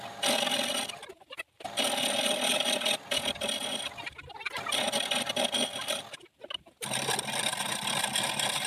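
Homemade belt-driven wood lathe spinning a wooden blank while a hand chisel cuts into it, a steady scraping hiss of the tool on the turning wood. The sound drops out briefly three times.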